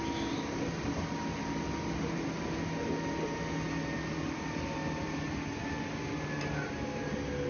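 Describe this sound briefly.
Meitetsu 6000 series electric train standing at the platform, its onboard equipment giving a steady hum of several held tones.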